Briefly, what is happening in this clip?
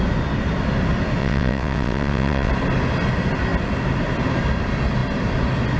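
Freight train of empty CSX phosphate hopper cars rolling past at speed: a steady, loud rumble of steel wheels on rail, with a clickety-clack of wheels over rail joints.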